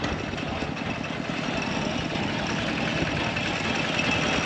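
A motor vehicle's engine running close by, steady with a fast low pulsing, slowly growing a little louder.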